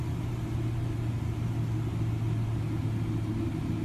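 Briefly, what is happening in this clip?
Airliner cabin noise while taxiing: the jet engines and airframe make a steady low drone with a steady hum.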